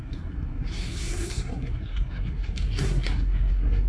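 A person eating saucy, sticky fried Hokkien prawn noodles, slurping and chewing, with a hissy slurp about a second in and small clicks and smacks near the end.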